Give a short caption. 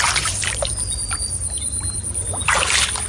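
Splashing and wet mud slapping into shallow water as a man wades and digs earth from a ditch bank with a hoe to build a small dam.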